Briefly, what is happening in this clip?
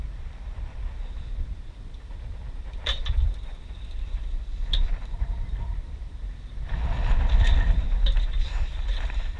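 Rustling, scraping and knocking as roofing materials and tools are handled in a pickup truck bed, with a steady low rumble underneath.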